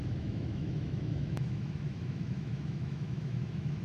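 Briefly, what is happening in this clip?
Steady rumble of an airliner cabin in flight, jet engine and airflow noise heard from a window seat, with the plane descending toward landing.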